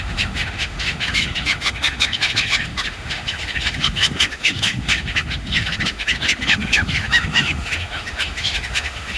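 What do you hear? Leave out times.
A flock of gulls and feral pigeons crowding over food.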